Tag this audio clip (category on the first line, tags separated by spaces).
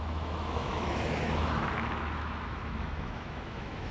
Sound effects > Vehicles
Field-recording Car